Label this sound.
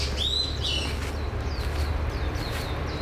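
bird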